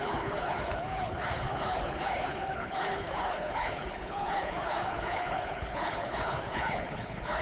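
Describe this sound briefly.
Basketball game arena sound: a crowd of many voices talking and calling out while play goes on, with a ball bouncing on the hardwood court.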